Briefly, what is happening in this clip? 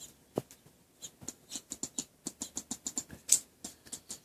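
A burrowing rodent digging just below the surface at its burrow opening, making irregular scratching, clicking and pattering as soil and seed husks are shifted.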